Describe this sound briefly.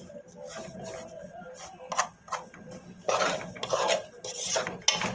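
A metal spoon stirring and scraping dry flour around a large aluminium pot in irregular rasping strokes, as the flour is toasted for farofa.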